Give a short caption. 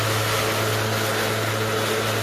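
Cub Cadet LT1040 riding mower engine running steadily at a constant speed, with a strong low hum, while the mower deck is tested on its newly replaced spindle and pulley.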